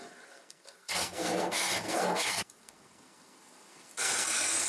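Rubbing and scraping on a wooden surface for about a second and a half, then, after a quiet gap, a steady hiss that starts near the end.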